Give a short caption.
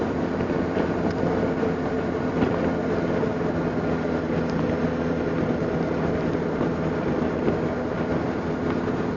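Motorcycle engine running steadily while riding along at road speed, with wind and tyre noise over the microphone.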